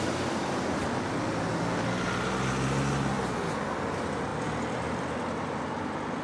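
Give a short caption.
Road traffic.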